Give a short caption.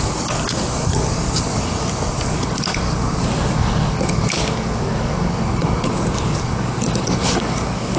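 Plastic saddlebag clasps and buckles clicking and knocking as they are fitted onto a motorcycle's side carrier rail.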